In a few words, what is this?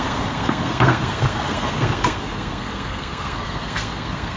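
truck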